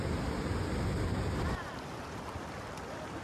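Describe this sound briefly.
Shallow mountain stream running over rocks: a steady rush of water.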